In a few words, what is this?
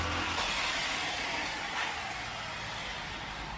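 polisher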